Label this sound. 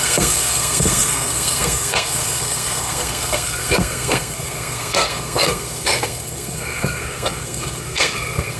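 frying pan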